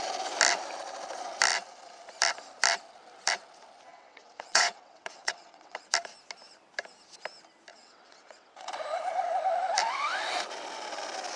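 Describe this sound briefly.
Arrma Typhon 6S RC buggy's brushless motor whining under throttle, with tyre noise. A quieter stretch follows with a run of sharp clicks and knocks.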